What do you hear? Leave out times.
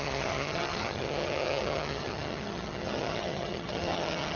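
A vehicle engine running throughout.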